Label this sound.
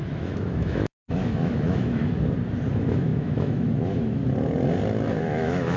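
ATV engine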